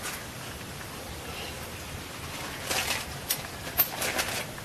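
Small metal tools being handled on a workbench: quiet at first, then a few light clicks from about halfway, with a sharper click near the end.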